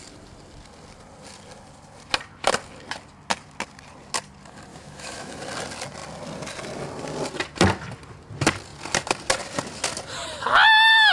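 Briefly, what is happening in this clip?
Skateboard wheels rolling on asphalt, broken by many sharp clacks of the board popping and landing during a line of tricks.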